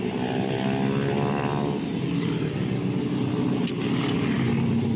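Several small motorcycle engines running together as a group of bikes rides past, their overlapping engine notes rising and falling in pitch, with one climbing sharply about one and a half seconds in.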